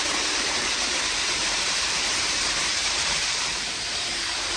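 Steady hiss of HO scale model trains rolling along the track, dipping briefly around four seconds in.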